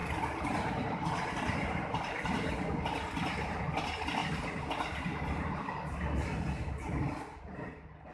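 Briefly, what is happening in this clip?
A train passing on a nearby line.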